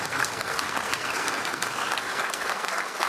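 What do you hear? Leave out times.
Audience applauding, a steady ovation of many hands clapping.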